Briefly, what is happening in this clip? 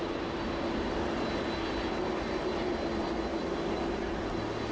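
Boeing 747-400 freighter's four jet engines on a crosswind landing approach.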